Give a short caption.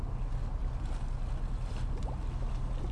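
Volvo Penta IPS diesel engines running steadily at low revs while the Dynamic Positioning System holds the boat on station, with wind on the microphone.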